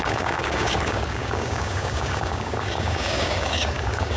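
Water at a gentle boil in a large metal pot, bubbling faintly, while foam is skimmed off with a metal skimmer that makes a few light clicks.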